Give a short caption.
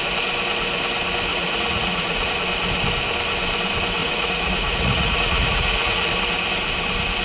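Kobalt cordless drill running steadily, drilling into a PVC splash rail on a boat hull.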